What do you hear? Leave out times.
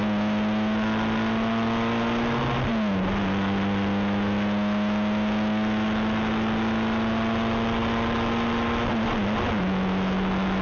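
Lada 2107 rally car's four-cylinder engine heard very loud from inside the cabin, driven hard through the gears: the pitch climbs under full throttle and drops sharply at each upshift, several times over.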